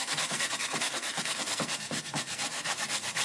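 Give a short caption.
Daikon radish being grated on a plastic grater: a continuous fast rasping of rapid back-and-forth strokes, stopping briefly a few times.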